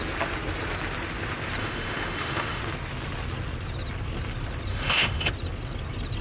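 Car engine running and wind noise while driving, a steady low rumble. About four and a half seconds in there is one brief, sharp, louder sound.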